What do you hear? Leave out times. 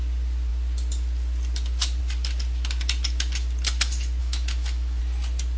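Keystrokes on a computer keyboard.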